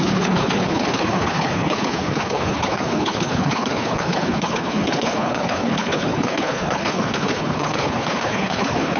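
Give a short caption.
A passenger train approaching, growing louder.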